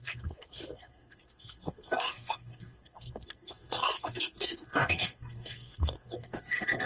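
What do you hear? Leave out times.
Close-up chewing and mouth sounds of someone eating tomato slices.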